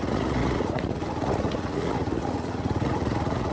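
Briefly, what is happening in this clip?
Hero XPulse 200's single-cylinder engine running as the motorcycle rides a rough, stony track.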